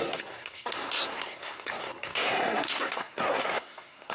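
Skateboarding: a quick string of sharp clacks and knocks from a skateboard hitting ramps and the ground, with the noise of its wheels rolling between the hits.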